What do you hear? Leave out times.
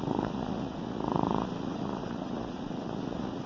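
Kittens purring steadily, with soft wet clicks of a kitten suckling on a fleece blanket.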